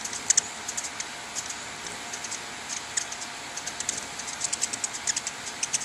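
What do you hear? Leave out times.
Ruby-throated hummingbirds calling: rapid high-pitched chips and ticks in irregular bunches, over a steady hiss.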